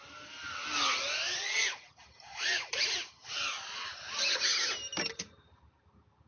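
Small FPV quadcopter (BetaFPV Pavo30 cinewhoop) with brushless motors and ducted propellers whining overhead. It rises and falls in pitch with repeated loud throttle punches through power loops, then ends in a few short sharp bursts about five and a half seconds in as the drone crashes.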